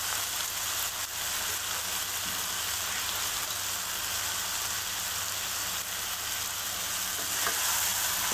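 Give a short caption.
Diced potatoes, onions, tomatoes and green chillies sizzling as they fry in a metal wok, with a spatula stirring them and scraping the pan now and then. No water has been added: the vegetables cook in the tomatoes' own juice.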